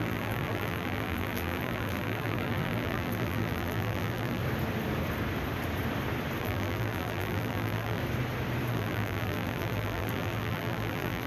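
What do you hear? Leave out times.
Steady rain falling on a wet paved lot, an even hiss with many small drop ticks scattered through it.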